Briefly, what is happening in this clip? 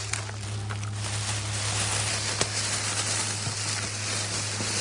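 Steady low indoor hum with a faint even hiss, broken by a few small clicks and rustles.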